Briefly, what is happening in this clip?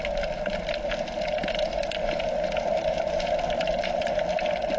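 Underwater sound picked up by a GoPro camera in its waterproof housing.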